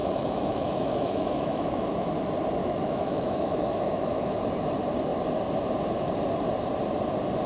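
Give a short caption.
Steady rushing of water pouring through a river weir's sluice gates, an even low roar with a few faint clicks over it.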